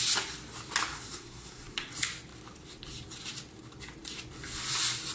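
A sheet of paper being folded and creased by hand: irregular rustling and scraping with short crisp clicks, swelling briefly near the start and again about four and a half seconds in.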